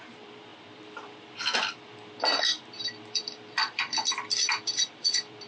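Metal tool clinks and knocks: an adjustable wrench being picked up and fitted onto a brass pipe fitting held in a steel bench vise. The sharp clicks come in an irregular run over about four seconds, the loudest one early in the run.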